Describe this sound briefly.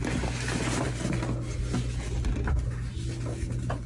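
Cards being handled and flipped through by hand: irregular rustling and light snapping taps of card stock, over a steady low hum.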